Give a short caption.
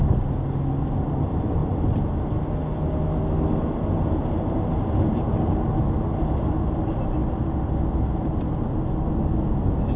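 Interior noise of a Dodge Challenger SXT cruising on a highway: its 3.6-litre V6 running steadily under the hum of tyres and road noise, heard inside the cabin.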